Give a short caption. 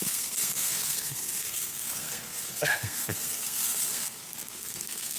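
Crackling and crinkling noises.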